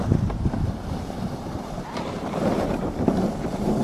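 Wind rushing and buffeting on the microphone, mixed with the hiss of a plastic sled sliding over snow.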